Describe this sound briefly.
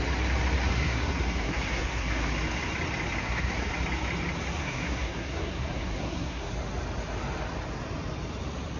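City street traffic on a wet road.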